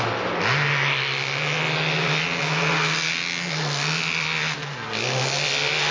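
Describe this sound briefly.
Hillclimb racing motorcycle engine revving hard, its pitch rising and falling repeatedly as the throttle is worked.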